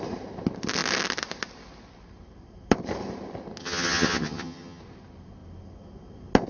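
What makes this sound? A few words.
firework cake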